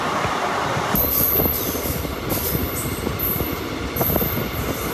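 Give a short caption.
Express train coach running over the rails, heard from its open doorway.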